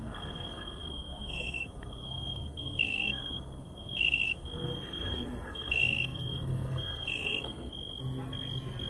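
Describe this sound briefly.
Crickets chirping.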